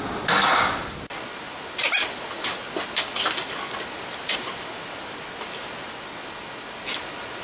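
Light clicks and taps of hands handling an aluminium fuel tank and its tubing, scattered a few at a time, the loudest about two seconds in. A short vocal cry sounds about half a second in.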